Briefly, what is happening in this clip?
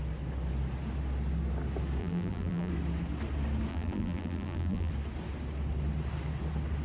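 Motorboat engines running with a steady low rumble, mixed with water rushing and splashing off the hulls and wind buffeting the microphone.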